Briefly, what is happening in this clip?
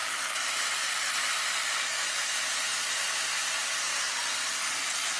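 Electric toothbrush running during tooth brushing, a steady buzz.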